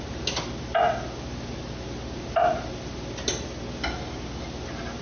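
Kitchen knife chopping a hard-boiled egg on a wooden cutting board: a few separate knocks of the blade on the board, the two loudest about a second and a half apart, with lighter clicks between and after.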